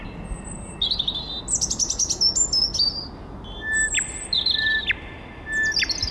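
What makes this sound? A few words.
birds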